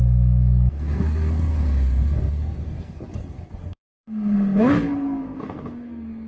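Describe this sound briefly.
A McLaren Senna's twin-turbo V8 idling with a deep, steady note.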